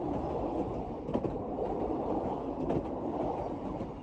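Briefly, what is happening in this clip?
Passenger train running past close by: a continuous rumble and rattle of coaches and wheels on the rails.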